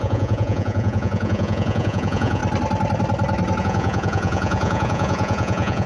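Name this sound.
boat engine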